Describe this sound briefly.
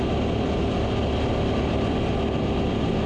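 CFMoto X8 ATV's V-twin engine running steadily, its note shifting a little in places.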